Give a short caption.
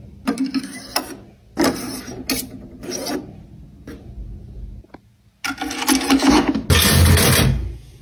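Steel kitchen knives knocking and scraping on a sink's wire grid.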